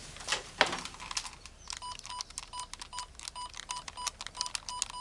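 Numbers being keyed in on a fax machine's telephone handset keypad: about ten short, even-pitched confirmation beeps, each with a button click, about three a second, starting two seconds in. Before them, about half a second in, come two sharp knocks.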